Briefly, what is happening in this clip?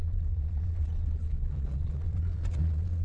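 Car engine and tyres rumbling inside the cabin while driving slowly over a rough dirt road, with a few light rattles.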